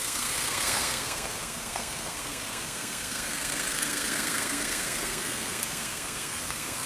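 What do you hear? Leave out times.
Steady outdoor background hiss with a distant motor vehicle running, growing louder a few times.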